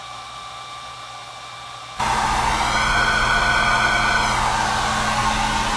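Hiss picked up by a small microphone held at the open end of a paper tube, the air in the tube giving the noise a hollow, pitched ring. It stays low for about two seconds, then turns to a louder rush that holds steady.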